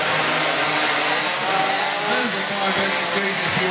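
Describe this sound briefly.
Several mini quad engines racing at once, their pitch rising and falling again and again as the riders open and close the throttle through the turns of a dirt flat track.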